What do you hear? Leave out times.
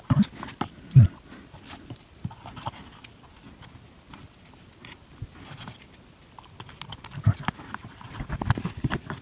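Handling noises from the black plastic housing of a Panasonic e-bike mid-drive motor being lifted, turned and set against the aluminium motor case: scattered light clicks and knocks.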